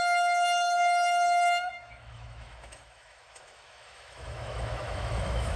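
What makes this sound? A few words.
train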